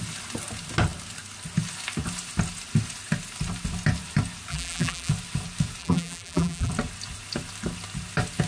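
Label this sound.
frying pan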